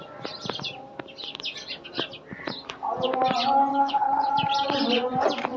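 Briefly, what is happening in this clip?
Small birds chirping over and over, over a steady, slowly wavering droning tone.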